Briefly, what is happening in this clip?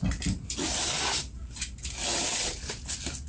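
Plastic stretch wrap around a pallet of cardboard boxes being slit with a box cutter and pulled loose, in a series of irregular tearing, crinkling bursts.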